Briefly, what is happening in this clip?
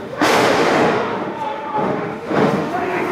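Wrestlers' bodies hitting the canvas of a wrestling ring.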